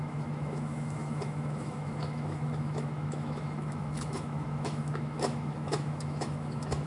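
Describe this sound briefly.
Close-up eating sounds of a person eating rice and fried fish by hand: squishy chewing and mouth noises with small clicks, and a couple of louder wet sounds, over a steady low hum.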